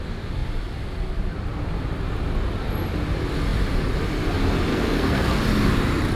Xindian Rd., Xindian Dist., New Taipei City - walking in the Street
walking in the Street